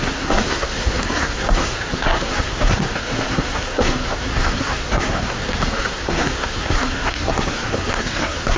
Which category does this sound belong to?
Soundscapes > Nature